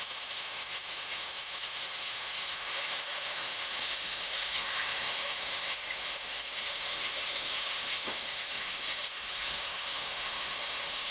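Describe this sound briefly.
Marinated chicken pieces sizzling as they fry in hot oil in a metal kadhai.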